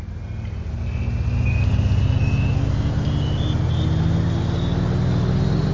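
An engine running and slowly rising in pitch: a low rumble with a faint high whine climbing above it.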